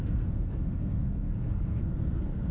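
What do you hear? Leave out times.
Cabin noise inside a Boeing 787-10 Dreamliner in flight: a loud, steady, deep rumble of airflow and engines with a faint steady hum.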